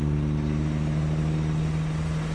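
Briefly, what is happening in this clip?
Scania P380 dump truck's diesel engine running on the road.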